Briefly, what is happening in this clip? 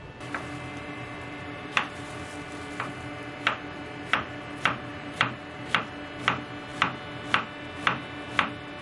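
Chef's knife slicing a red onion on a wooden cutting board.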